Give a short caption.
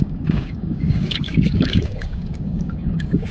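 Water sloshing and splashing against the side of a small boat as a redfish is held in the water by hand and released, with a low rumble of wind on the microphone.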